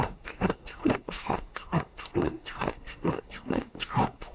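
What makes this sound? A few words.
ice chewing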